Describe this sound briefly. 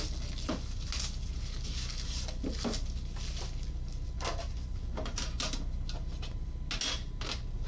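Metal trading-card tin being handled on a table: its lid is lifted and the tin is moved about, giving scattered knocks and clicks with light rubbing between.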